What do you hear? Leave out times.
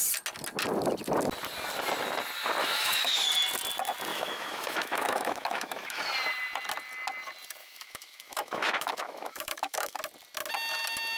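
Building-site work noise: a handheld circular saw cutting lumber in short loud bursts, mixed with knocks and clatter of framing work.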